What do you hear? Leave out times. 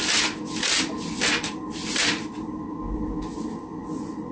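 Bible pages being turned by hand.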